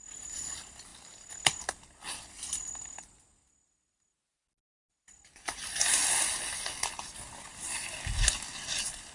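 Rustling and crackling in dry leaves and undergrowth, with scattered sharp snaps. The sound cuts out completely for nearly two seconds after about three seconds, then the rustling comes back louder, with a couple of low thuds near the end.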